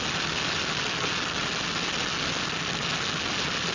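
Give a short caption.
Steady rush of airflow over an externally mounted camera on a Cessna 172N in flight, with the low, even drone of its four-cylinder Lycoming engine and propeller underneath.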